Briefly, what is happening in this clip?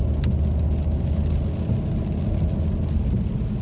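Car driving on a wet road, heard from inside the cabin: a steady low engine and road hum with a light hiss of tyres on wet pavement.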